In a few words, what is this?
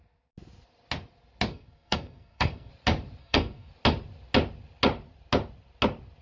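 hammer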